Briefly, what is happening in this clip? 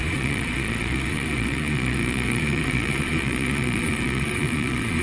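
A light jump plane's engine and propeller running steadily during the climb, heard from inside the cabin as a constant drone with a low hum.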